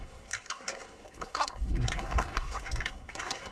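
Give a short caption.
Wet squelching and slapping of hands kneading quail pieces in a thick red marinade in an enamel bowl, many short squishes.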